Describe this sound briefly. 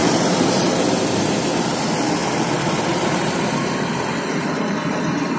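Fendt 716 tractor's diesel engine running under load as it tows a combine harvester on a tow bar through snow, the sound gradually fading as the tractor moves on.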